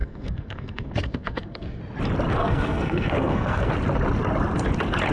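Water splashing around a kayak, with sharp clicks and knocks. A denser, steady splashing starts a little over one and a half seconds in.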